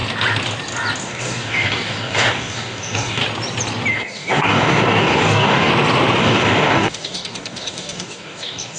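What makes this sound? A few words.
frying omelette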